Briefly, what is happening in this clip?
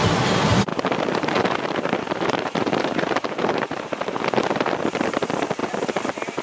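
Rushing noise from a moving car with the window open, with wind buffeting the microphone in crackling gusts.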